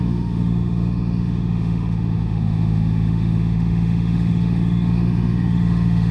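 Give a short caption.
John Deere tractor's diesel engine running steadily under load while pulling a rotary tiller through wet field soil.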